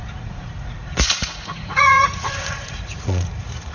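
A single shot from an Artemis P15 .22 PCP bullpup air rifle, a sharp crack about a second in. About a second later a chicken gives a short call.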